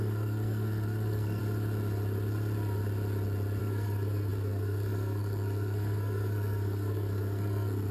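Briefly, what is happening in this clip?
Diesel engines of a twin-engine Cat 627 scraper running steadily under way, heard from the operator's cab as a loud constant drone, with slight shifts in engine note a few times.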